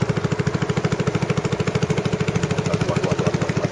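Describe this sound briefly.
Small boat's engine running steadily at an even speed.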